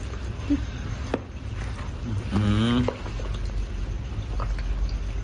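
Hands squeezing and kneading raw chicken pieces in marinade in a mortar bucket: wet squelching with a few sharp clicks, over a steady low hum. A brief voice is heard about two and a half seconds in.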